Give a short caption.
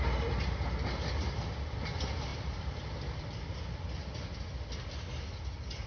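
Diesel-hauled Maya track-geometry inspection train rolling past, its wheels clattering over the rail joints.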